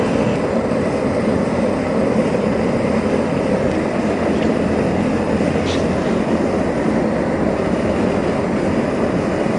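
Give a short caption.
High-intensity gas torch burning steadily against a block, a continuous even rushing flame noise that does not change.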